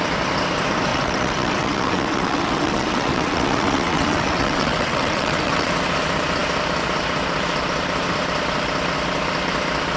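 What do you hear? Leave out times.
Diesel engine of a MAN fire engine idling steadily.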